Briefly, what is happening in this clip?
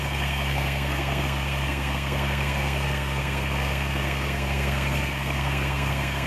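Large band sawmill running with a steady drone of motor and blade while sawing a big trembesi (rain tree) log.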